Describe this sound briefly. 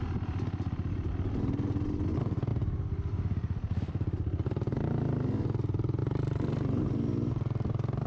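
Two-stroke Yamaha YZ250X dirt bike engine, heard from the rider's own bike, running continuously under trail riding, its pitch rising and falling again and again as the throttle is worked on and off.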